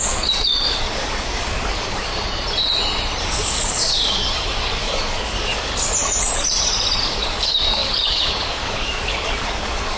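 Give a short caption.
Birds chirping in short, irregular calls over a steady low hiss of background ambience; no mixer motor is heard.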